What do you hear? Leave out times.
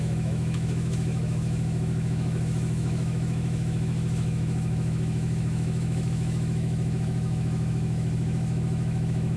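A fishing boat's engine running steadily, a loud, even low drone.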